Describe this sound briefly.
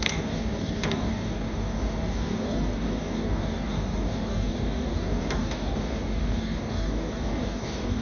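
Steady mechanical hum, like a fan or extractor running.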